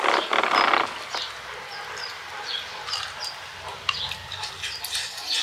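A person eating millet dhido with the fingers close to the microphone: a loud sucking slurp about a second long at the start, then small wet smacks and clicks of chewing.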